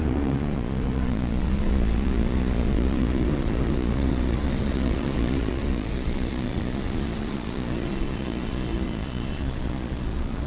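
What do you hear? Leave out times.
City street traffic on a wet road: vehicle engines humming, rising and falling in pitch, over a steady wash of tyre and road noise.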